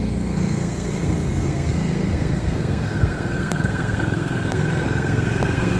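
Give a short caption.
Outdoor background noise: a steady low rumble like a running engine or wind on the microphone.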